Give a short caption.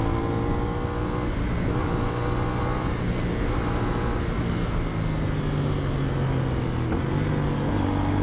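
CF Moto 450NK's parallel-twin engine with 270-degree crank, heard while riding. The engine note holds steady.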